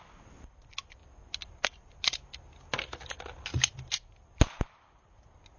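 A single shot from a Taurus PT111 9mm pistol at the very start, echoing briefly. It is followed by a run of sharp metallic clicks and clacks as the pistol is worked by hand through a malfunction drill and reload, the loudest a sharp double clack a little before the end.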